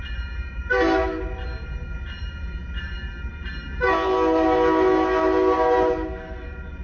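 Commuter rail train's horn, a chord of several notes, sounding one short blast about a second in and a long blast from about four seconds in to about six. Grade-crossing warning bells keep dinging in a steady quick rhythm underneath.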